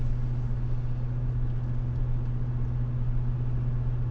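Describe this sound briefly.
Ford pickup's exhaust droning steadily inside the cab while cruising at highway speed: a constant low hum over road rumble. The exhaust is straight-through, with a Roush muffler that offers little muffling and a resonator added upstream.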